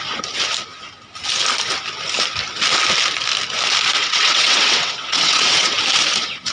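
Rustling and crunching of grass and dry leaves underfoot as someone walks through a field, coming in irregular swells.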